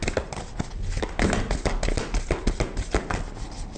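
A deck of tarot cards being shuffled by hand: an irregular run of soft card clicks and slides, with one sharper snap a little past two seconds in.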